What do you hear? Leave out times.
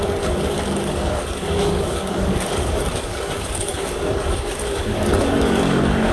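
Road traffic heard from a bicycle riding through city streets, with a steady low rumble.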